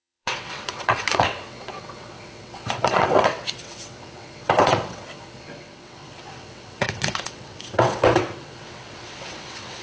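Sharp clicks and knocks of hard plastic in five short clusters, as a cordless screwdriver's plastic case and charging cradle are handled.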